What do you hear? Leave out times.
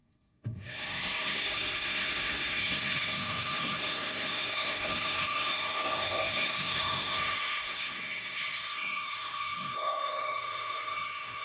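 xTool D1 Pro diode laser engraver running a frame.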